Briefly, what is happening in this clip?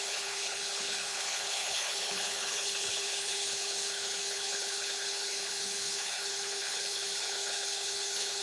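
CNC router spindle running steadily with a high whine, its bit cutting a relief pattern into a wooden panel with a continuous hiss of cutting.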